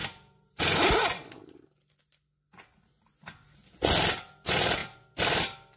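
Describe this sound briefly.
Impact wrench hammering a front CV axle shaft nut tight.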